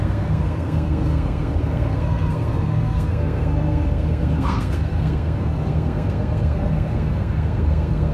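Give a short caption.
Cabin sound of a Mercedes-Benz O 405 NH bus under way, its M 447 hG CNG engine and ZF Ecomat automatic gearbox giving a loud, steady low drone.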